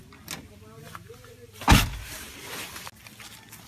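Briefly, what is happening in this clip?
Bags and dive gear being handled on a vehicle floor and seat.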